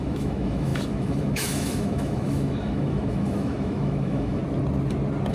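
Shopping cart rolling over a tiled supermarket floor: a steady low rumble over a constant low hum, with a short hiss about one and a half seconds in.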